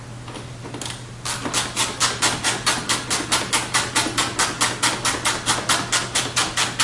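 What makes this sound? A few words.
ratchet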